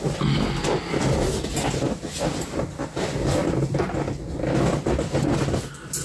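Someone sitting down and shifting in a leather gaming chair: clothing rustling, the chair's padding and frame creaking and knocking, with breathing, in uneven bursts.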